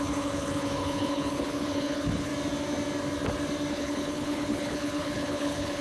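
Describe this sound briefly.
Jet boat running steadily at speed, its engine a constant even drone, with water rushing past and wind on the microphone.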